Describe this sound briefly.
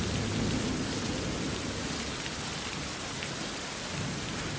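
Steady rain on a corrugated metal roof, with water running off the roof edge.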